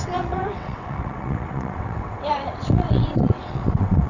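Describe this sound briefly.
A trampoline being bounced on.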